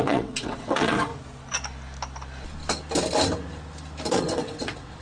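A few faint scattered metal clicks and knocks from a ratchet wrench turning a 2-inch knockout punch through a sheet-metal electrical cabinet wall, over a faint low hum.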